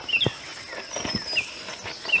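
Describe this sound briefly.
Rubber sheeting mill running, its rollers pressing a wet latex sheet, with a steady hum and a rushing, splashing noise like running water.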